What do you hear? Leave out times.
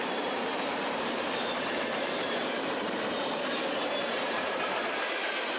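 Freight cars of a long mixed train rolling past at close range: steady, loud wheel-on-rail noise.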